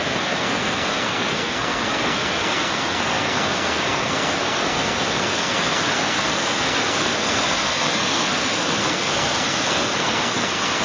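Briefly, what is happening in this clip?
Whitewater river rapids rushing over boulders, a loud, steady rush of water.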